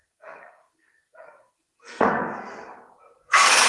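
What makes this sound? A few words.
breathing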